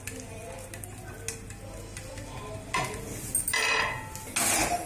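Pearl-millet dough being patted out by hand on a hot, oiled iron griddle, with a faint sizzle. A sharp click comes about three seconds in, then two louder knocking, rustling noises near the end.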